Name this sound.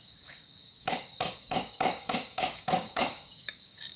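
hand tool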